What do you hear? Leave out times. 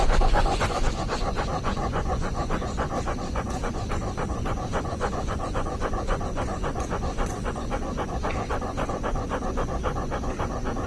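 Senior dog with canine cognitive dysfunction panting quickly and steadily, heard close up from a camera strapped on its back.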